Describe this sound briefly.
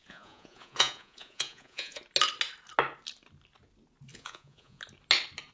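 Metal cutlery clinking and scraping against a terracotta bowl of stew, many sharp clicks spread through, with wet chewing between them.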